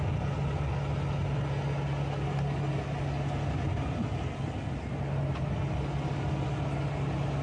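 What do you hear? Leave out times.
Police SUV idling: a steady low hum that keeps an even level.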